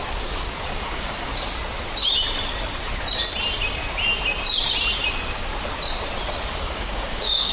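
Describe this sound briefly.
Rainforest ambience: many birds giving short, high calls and chirps, overlapping and scattered throughout, over a steady background hiss.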